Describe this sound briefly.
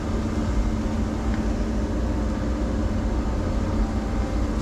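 Caterpillar 335 Next Gen excavator's diesel engine and hydraulics running steadily at working speed.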